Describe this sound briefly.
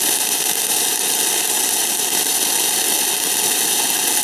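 Self-shielded flux-cored arc welding (FCAW-S) with .035" E71T-GS wire at 18.5 volts and 300 wire feed speed.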